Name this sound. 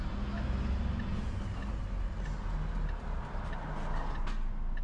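truck engine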